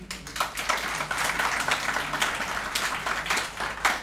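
Audience applauding: a few separate claps, then dense clapping from about half a second in that keeps going to the end.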